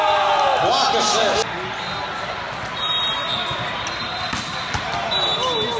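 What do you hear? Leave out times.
Indoor volleyball play: sharp slaps of hands and arms on the ball and the ball striking the court, with players' shouted calls, echoing in a large hall over a steady crowd murmur.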